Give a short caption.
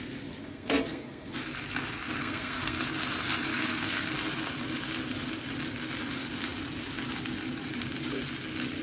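Egg omelette sizzling steadily in a square nonstick pan over a portable butane gas stove.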